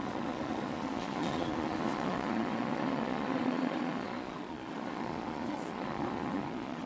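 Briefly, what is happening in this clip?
Inside a 1996 Scania CN113ALB articulated city bus on the move: a steady rumble of the diesel engine and road noise.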